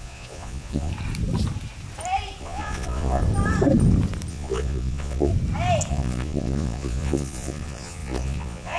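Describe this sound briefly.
Footfalls of people and a pack of dogs walking on a paved road, with a low rumble of movement and a few brief high-pitched calls now and then.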